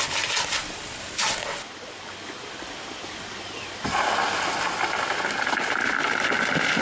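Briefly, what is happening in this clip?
Spade digging into a pile of sand and soil: a quiet stretch.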